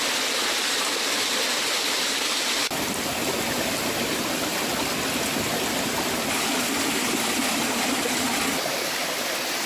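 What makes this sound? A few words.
stream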